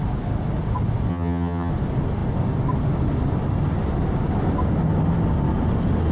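City street traffic noise, a steady low rumble of idling and moving vehicles as a low-floor electric tram rolls slowly through the intersection. A faint short pip repeats about every two seconds.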